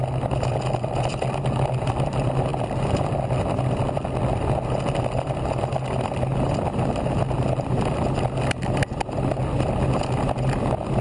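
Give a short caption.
Ride noise of an electric mountain bike rolling over a grassy field track, picked up by a handlebar-mounted action camera: a steady low drone under constant rumble and rattle from the tyres and frame, with small scattered knocks from bumps.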